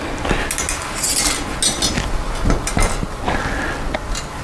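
A series of light metallic clinks and scrapes as an oil filler cap is handled and a dipstick is slid into the filler neck of an engine case.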